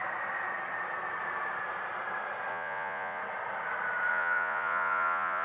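Space shuttle orbiter Atlantis rolling out on the runway just after touchdown: a steady rushing noise with a high whine that slowly falls in pitch.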